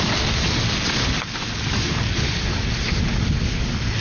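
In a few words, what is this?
wind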